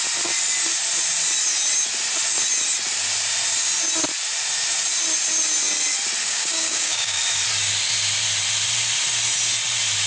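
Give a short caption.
Angle grinder with a thin cut-off disc cutting through a steel bolt.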